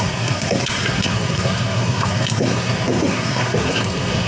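Lava-stone pestle crushing tomatillos and tomatoes in a molcajete of juicy salsa, making scattered wet squishes and light stone knocks at an uneven pace.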